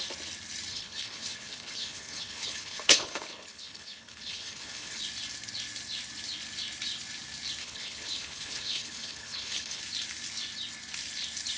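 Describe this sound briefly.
Water spraying from a garden hose, a steady hiss with fine pattering as the stream hits a perched eagle's wet feathers and the concrete.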